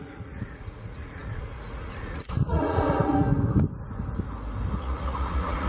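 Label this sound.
train horn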